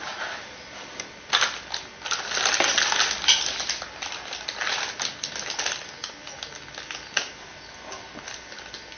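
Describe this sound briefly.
Hard plastic parts of a Play-Doh Flip n Frost cookie playset being handled and fitted together: scattered light clicks, knocks and rattles, with some rustling.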